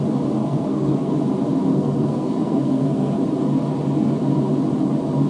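Steady low hum and hiss of indoor room tone, unchanging throughout.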